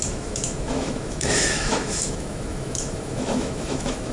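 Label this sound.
computer keyboard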